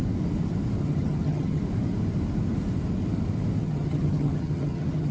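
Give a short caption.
Airliner cabin noise during the landing descent: a steady, even low roar of engines and airflow heard from a window seat.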